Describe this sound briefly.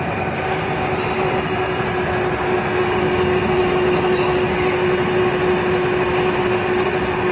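Vertical milling machine running.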